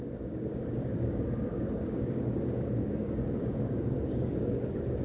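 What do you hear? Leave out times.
Steady rumble and hum of a crane's drive machinery heard from inside the operator's cab during a lift.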